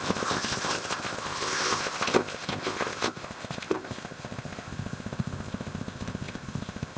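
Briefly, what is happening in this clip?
Small engine-driven water pump running steadily to feed a Gold Hog Piglet high banker, with water and gravel washing through.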